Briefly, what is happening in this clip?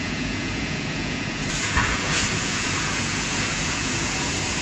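Compressor scrap cutting machine running.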